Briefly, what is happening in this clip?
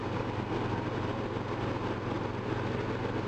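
Super Grand rice thresher running steadily while threshing rice, its engine and spinning threshing drum making a loud, constant drone with a low hum.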